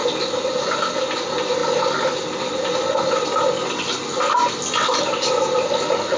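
Bathroom tap running steadily, with two light knocks about halfway through, as a cartridge razor is rinsed at the sink during a head shave.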